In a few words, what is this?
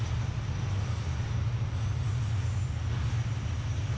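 wind noise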